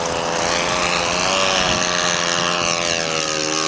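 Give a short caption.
A large radio-controlled Spitfire model's engine and propeller during a pass.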